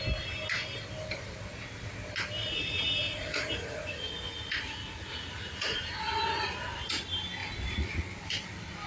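Metal spatulas striking the steel plate of a rolled-ice-cream freezing pan while chocolate ice cream base is spread: faint sharp clicks, about eight in all, a little over a second apart.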